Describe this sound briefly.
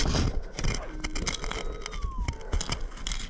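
A dirt clod holding a gold nugget being broken apart by fingers in a plastic detecting scoop: crackling clicks and scrapes of crumbling dirt.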